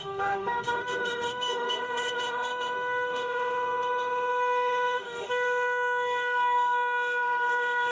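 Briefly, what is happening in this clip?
Many car horns honking together in long, overlapping held blasts as a line of cars drives past.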